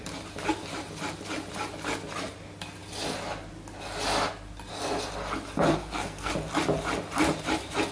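Wire whisk stirring thick chocolate cake batter in a ceramic bowl: faint, repeated swishing scrapes of the wires through the batter and against the bowl, coming faster near the end.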